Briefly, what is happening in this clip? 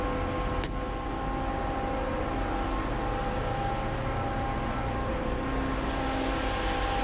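Grain dryer fan running steadily with a constant hum over a low rumble, left on with the burner shut off so the hot corn cools.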